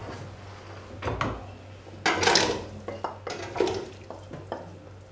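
Cut vegetables tipped from a plate into a stainless steel stockpot of broth: a few clinks of the plate against the pot and soft plops, the loudest about halfway through.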